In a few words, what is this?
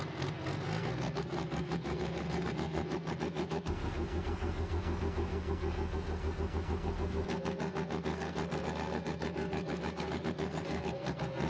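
tractor engine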